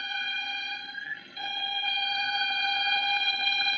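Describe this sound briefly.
Horn of an approaching CFR class 64 'GM' diesel locomotive sounding two blasts.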